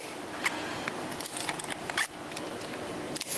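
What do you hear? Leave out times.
Steel tape measure being pulled out and handled across the engine: irregular clicks and rattling scrapes.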